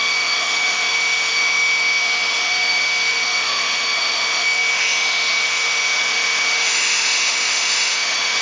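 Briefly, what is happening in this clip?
Angle grinder shaping a small bronze piece that a drill clamped in a vise spins, lathe-fashion.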